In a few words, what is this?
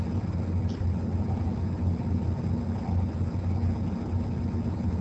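room hum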